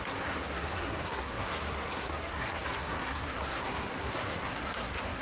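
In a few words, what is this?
footsteps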